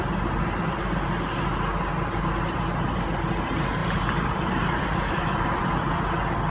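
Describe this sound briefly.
Steady road and engine drone inside a car cruising on a highway, with a few faint, brief ticks here and there.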